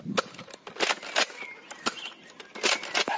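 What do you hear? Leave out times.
Irregular sharp clicks and knocks of hard plastic parts of a Nerf Elite Retaliator blaster being handled on a table.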